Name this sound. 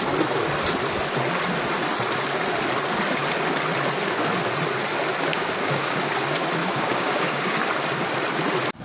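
stream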